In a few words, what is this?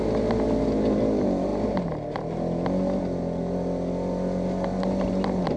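UTV engine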